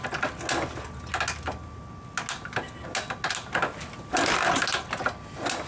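Kick-starting a Honda XR500 single-cylinder four-stroke engine that does not fire: a hard kick right at the start and another about four seconds in, each a rush of the engine turning over, with sharp clacks of the kick lever and starter ratchet in between. The engine does not catch, so the suspected ignition fault is still not cured by the replacement ignition parts.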